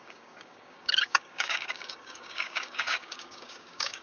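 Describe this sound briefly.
Industrial post-bed sewing machine stitching hair onto a wig cap in short start-stop runs.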